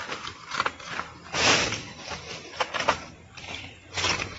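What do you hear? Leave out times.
Dry banana bracts and leaves rustling and crunching in irregular bursts as they are handled, pulled from a sack and stacked.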